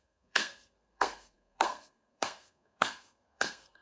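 A person's hands making a run of sharp, evenly spaced smacks, about six of them at a little under two a second.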